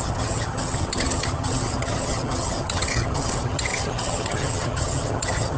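Aerosol spray-paint can hissing as blue fill is sprayed onto a painted panel. The spray comes in short strokes, cutting out briefly about three times a second.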